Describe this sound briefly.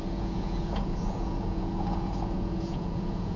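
John Deere 200LC excavator's diesel engine running steadily under load, heard from inside the cab. A steady pitched whine from the hydraulics comes and goes as the boom, arm and bucket work.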